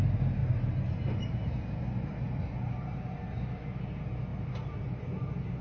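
Steady low rumble of a vehicle's engine and road noise heard from inside the cab while driving, easing off a little in the first few seconds.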